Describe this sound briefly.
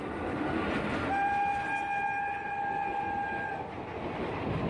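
Indian Railways express train running through a station at speed.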